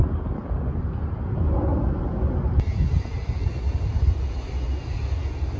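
Outdoor ambience: a steady low rumble of distant engine noise, with a faint hiss above it.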